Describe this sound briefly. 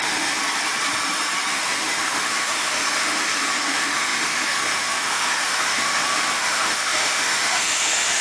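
Band sawmill running and sawing through a hard acacia log, a steady loud mechanical noise.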